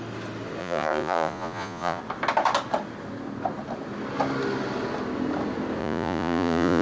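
A dog chewing an empty plastic water bottle: a quick flurry of sharp plastic crackles and clicks from about a half to three seconds in, then a few single clicks. A low hum builds in the background near the end.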